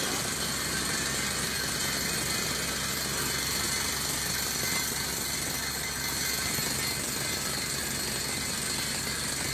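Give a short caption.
Truck-mounted water well drilling rig drilling with a down-the-hole air hammer: steady, loud machine noise of the rig's engine and compressor together with the hammer and the air blowing dust and cuttings out of the borehole.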